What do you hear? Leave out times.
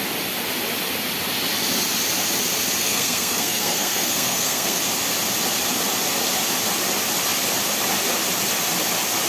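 Steady rush of a small waterfall and stream, an even hiss of falling water.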